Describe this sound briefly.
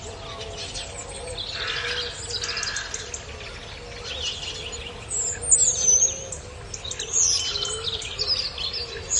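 Several songbirds singing and calling at once, a busy chorus of overlapping chirps, trills and short whistled notes.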